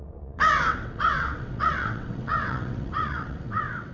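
A bird calling in a run of short, evenly spaced calls, about three every two seconds, starting about half a second in and growing steadily fainter.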